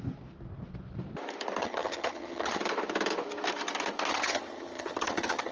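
Slater's hammer driving nails to fix roof slates: rapid clusters of sharp taps starting about one and a half seconds in, after a low steady rumble.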